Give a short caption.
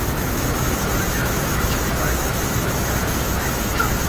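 Steady open-air background hiss with a few faint, short distant calls.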